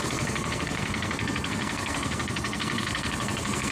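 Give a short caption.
T380 quadcopter's electric motors and propellers whining and buzzing steadily in flight.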